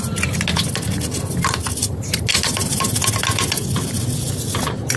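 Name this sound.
spray gun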